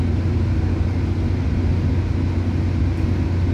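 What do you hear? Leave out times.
Steady low rumble and hum of a passenger train as heard inside the coach while it rolls along.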